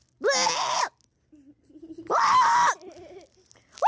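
Child screaming in play: three short, loud, high-pitched screams, roughly one every one and a half to two seconds.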